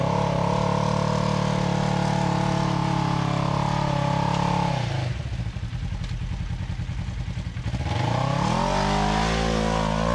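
Polaris RZR side-by-side's engine revving hard and held high as its 34.5-inch Outlaw 2 mud tires spin through deep mud. The revs drop away about five seconds in, then climb again and hold high for the last few seconds.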